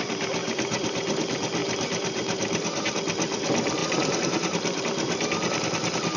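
Baby Lock Flare computerized embroidery machine running, its needle going up and down in a fast, even rhythm as it stitches the appliqué outline of a bear's head. A faint whine comes and goes over the stitching.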